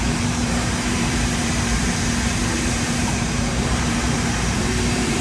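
Steady rushing blower noise with a low steady hum, cutting off abruptly shortly before the end.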